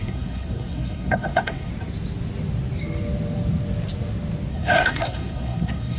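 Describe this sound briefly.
A hammer tapping small bamboo stakes into dry ground: one sharp knock early on.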